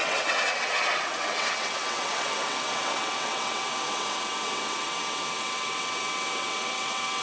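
Electric pressure washer running steadily with a high whine, its 12-inch Ryobi surface cleaner attachment spraying and hissing against concrete.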